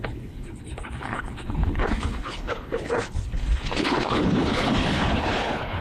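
A dog running and bounding through shallow water: a run of splashing footfalls, then a big splash and churning water lasting a couple of seconds that tails off.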